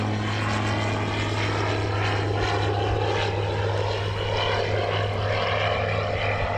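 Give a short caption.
Propeller aircraft engine running with a steady low drone.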